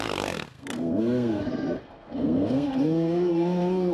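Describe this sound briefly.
Enduro dirt bike engines revving hard and falling back again and again, the pitch sweeping up and down as the bikes labour up a steep dirt climb.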